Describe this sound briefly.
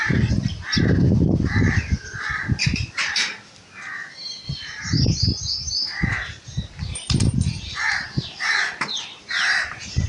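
Birds calling outdoors.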